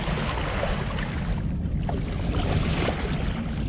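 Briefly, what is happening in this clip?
Wind buffeting the microphone over the wash of sea water along the hull of a sailing yacht under way. It is a steady rushing noise with a heavy low rumble.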